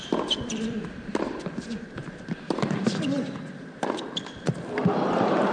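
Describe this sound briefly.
Tennis ball struck back and forth by rackets in a rally on an indoor hard court.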